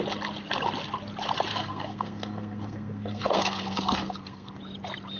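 A hooked smallmouth bass splashing and thrashing at the lake surface beside the boat, in short bursts of water noise, the biggest splash about three seconds in. A steady low hum runs underneath.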